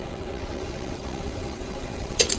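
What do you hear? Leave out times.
Steady low vehicle engine hum and rumble, creeping slowly.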